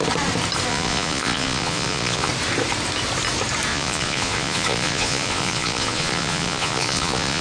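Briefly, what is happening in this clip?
Pembroke Welsh Corgi eating raw food from a stainless steel bowl: wet chewing and lapping.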